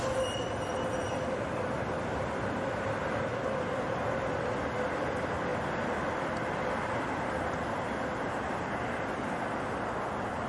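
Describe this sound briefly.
A 71-931M Vityaz-M low-floor tram passing on its rails, a steady running noise.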